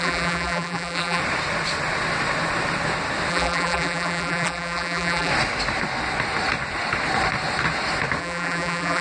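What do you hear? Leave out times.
R160B subway car running at speed, heard from inside the car: a steady rumble and rush of steel wheels on rail.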